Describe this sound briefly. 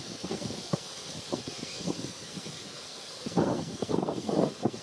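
Wind buffeting the microphone over rustling leaves.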